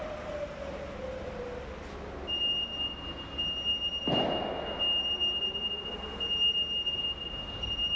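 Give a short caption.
Jungheinrich EFG 540k electric forklift driving, its electric drive whining in a tone that rises and falls with speed. A few sharp knocks come along the way.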